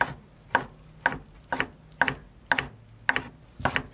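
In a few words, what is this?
knife chopping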